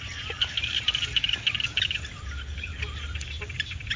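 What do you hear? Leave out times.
Outdoor ambience with birds chirping on and off, over a low rumble and scattered small clicks and patters.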